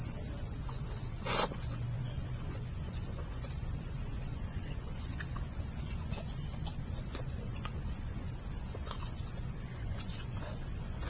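Insects trilling in a steady, unbroken high-pitched drone. A sharp click cuts in once a little over a second in, and faint eating noises from a noodle mukbang come and go underneath.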